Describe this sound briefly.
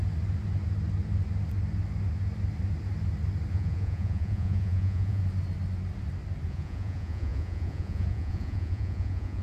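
Volvo B8RLE bus's diesel engine and ZF Ecolife automatic transmission heard from inside the passenger cabin while the bus is under way: a loud, steady low rumble that swells and eases a little as it drives.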